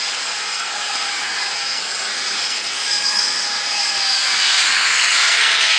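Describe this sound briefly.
Boeing 737-800's CFM56-7 turbofan engines whining at taxi power, growing louder as the airliner taxis closer.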